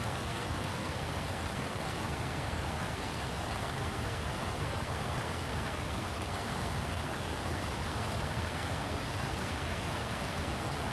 TaoMi River, 桃米里 Taiwan - Weir
In the stream, Weir, Cicadas cry
Zoom H2n MS+XY
Puli Township, 桃米巷71號